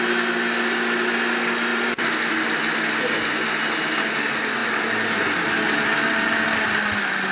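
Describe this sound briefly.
Two electric countertop blenders running at full speed, crushing phalsa berries in water into juice: a loud, steady motor hum with a whirring hiss.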